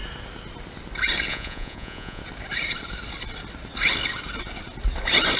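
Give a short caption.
Electric RC truck running in several short throttle bursts: a motor whine comes and goes, with a gritty scrape from the tyres on the ground.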